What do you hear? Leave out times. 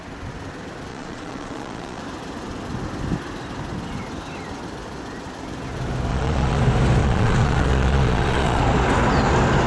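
A pair of British Rail Class 37 diesel locomotives with English Electric engines approaching on a track inspection train.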